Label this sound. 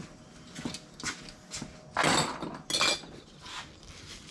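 power tool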